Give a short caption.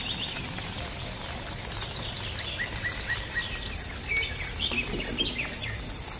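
Many small birds chirping and twittering over a steady high hiss.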